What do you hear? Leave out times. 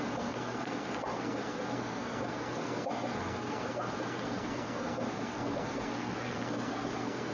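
Aquarium water trickling and bubbling steadily.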